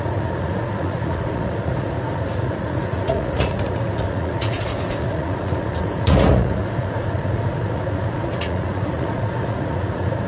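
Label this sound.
knock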